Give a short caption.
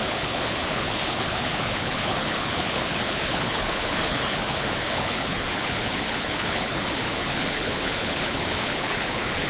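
Steady rushing roar of Kapuzbaşı waterfall, many cascades of water pouring down a rock face and crashing onto the rocks below.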